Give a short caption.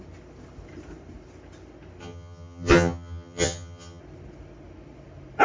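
A few scattered knocks and bangs.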